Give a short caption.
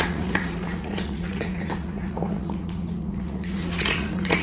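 Cats eating from ceramic bowls: irregular crunching and small clicks of chewing, with a steady low hum underneath.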